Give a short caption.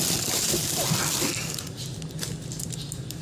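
Cardboard box flaps being handled and plastic wrapping rustling, with a few sharp knocks.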